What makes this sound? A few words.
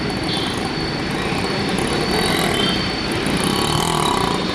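traffic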